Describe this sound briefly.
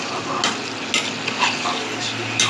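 Tokwa sisig (fried tofu mix) sizzling in a frying pan as it is stirred.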